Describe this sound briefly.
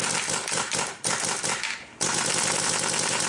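Planet Eclipse Ego 11 paintball marker with its stock Cure 3 bolt firing in rapid fire.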